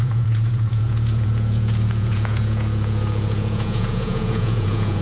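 Twin-turbocharged Audi R8 V10 engine running steadily at low revs as the car creeps into a garage.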